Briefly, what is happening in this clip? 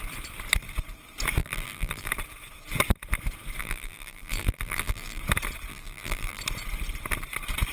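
Mountain bike rolling fast over a rough gravel trail: continuous tyre noise on loose stones with irregular knocks and rattles as the bike jolts over the bumps.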